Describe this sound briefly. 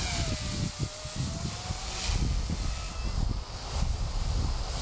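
Small electric RC helicopter in flight, its Turbo Ace 352 motor on an 18-tooth pinion whining, with the pitch rising and falling as the throttle changes. A low rumble on the microphone runs underneath.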